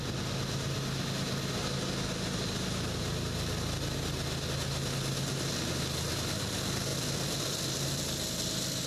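Norfolk Southern diesel-electric locomotives running steadily as an intermodal train approaches, with an even low engine drone. It grows louder near the end as the locomotives pass close by underneath.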